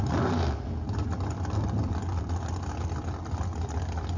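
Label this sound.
car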